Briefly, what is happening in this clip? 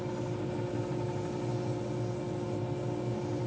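Lathe motor running at a constant speed with a steady hum of several held tones, spinning a resin pen blank while a finishing pad is held against it.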